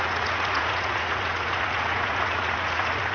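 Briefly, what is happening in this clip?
Audience applauding.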